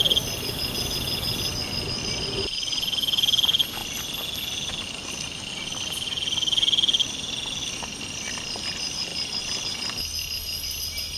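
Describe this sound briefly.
Night woodland insects chirping in steady rows of repeating pulses.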